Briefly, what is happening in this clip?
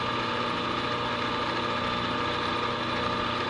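Vertical milling machine running steadily with its cutter milling a groove along the edge of an aluminum bar: a continuous motor and cutting hum with several steady tones.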